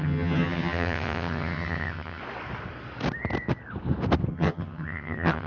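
Wind buffeting the microphone over small waves washing up onto a sandy shore, with the buffeting heaviest in the first second. Three short high calls rise and fall, about one and a half, three and five seconds in, and a few sharp knocks come in the second half.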